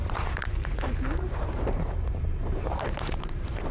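Paper and plastic toy packaging handled and unfolded, giving a few short crackles and clicks, over the steady low rumble of a car's cabin.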